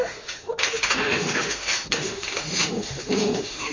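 Six-week-old puppies play-fighting, giving soft low growls and grumbles in short bouts over the scuffling of their bodies on the bedding.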